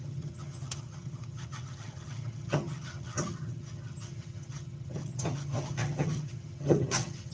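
Ink sponge dabbing and rubbing ink through a stencil onto card: scattered soft taps and scrubbing strokes, over a steady low hum.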